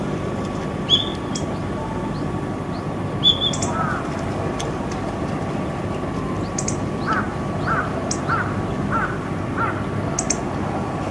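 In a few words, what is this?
hawfinch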